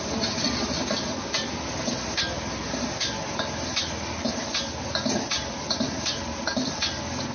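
Rice being stir-fried in a steel wok over a high gas burner: a steady rush of flame and sizzling, with the ladle striking and scraping the wok at irregular intervals.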